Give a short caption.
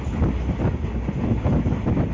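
Ranakpur Express passenger coach running at speed, heard from on board: a steady rumble and rush of wheels on the track, with the rapid clickety-clack of rail joints running through it.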